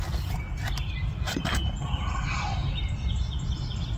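Outdoor riverside ambience: a steady low rumble, faint bird chirps, and one sharp click about one and a half seconds in.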